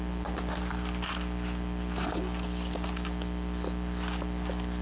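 Paper book pages being handled and shuffled: scattered light rustles and soft taps, over a steady low hum.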